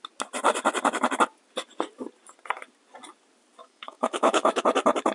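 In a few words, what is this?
pencil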